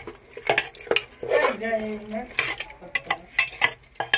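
A metal slotted spoon stirs meat, onion and tomato in a metal pressure cooker, clinking and scraping against the pot in quick irregular strokes. A short low hum comes about halfway through.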